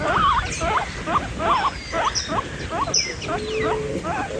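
Guinea pigs squeaking: a faint, rapid run of short chirping squeaks, several a second, with a few longer held squeaks in the second half.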